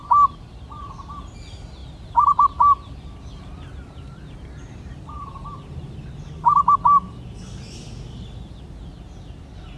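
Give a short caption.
Zebra dove calling.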